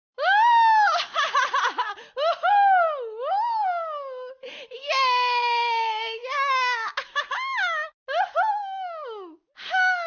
AS055237 yeah
voice of user AS055237
elate, encourage, exhilarate, female, hearten, human, incite, uplift, vocal, voice, woman, wordless, yeah